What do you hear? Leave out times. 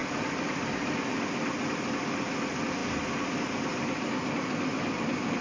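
High-speed four-lane napkin paper folding machine running steadily.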